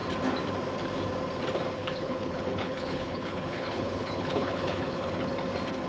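Ouzo bottling line running: machinery with a steady hum, and glass bottles clinking and rattling along the conveyor.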